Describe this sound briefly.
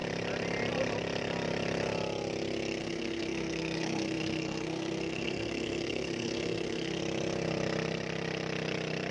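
Motorised bangka's small engine running steadily under way.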